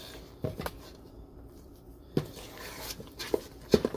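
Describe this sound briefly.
A fork clinking and scraping against a stainless steel bowl as butter and icing sugar are worked together by hand into buttercream.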